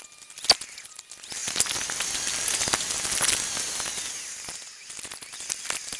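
In-car driving noise played back greatly sped up: road and engine noise turned into a high, crackly hiss broken by many quick clicks and sudden jumps in level.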